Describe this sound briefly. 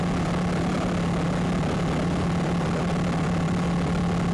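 Quadcopter's electric motors and propellers heard from on board in flight.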